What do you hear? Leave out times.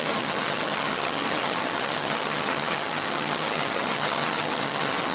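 Garden rock waterfall, water steadily rushing and splashing down its tiers.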